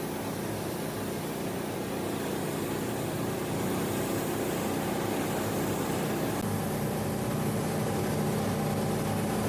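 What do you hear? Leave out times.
Gravity-feed spray gun hissing as it sprays paint in a spray booth, over the steady drone of the booth's air system.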